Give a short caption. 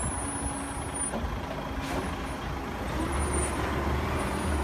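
Diesel engine of a Tatra Phoenix 8x8 dump truck running under load as the truck crawls off-road through brush, its pitch rising and falling.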